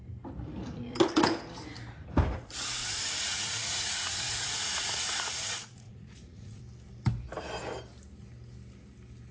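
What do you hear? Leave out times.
Pepper grinder grinding pepper over the pan.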